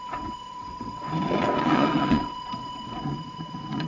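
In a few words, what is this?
audio oscillator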